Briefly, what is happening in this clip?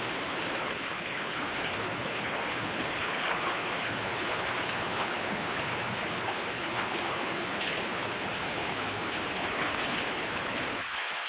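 Torrential thunderstorm rain pouring down in a dense, steady hiss.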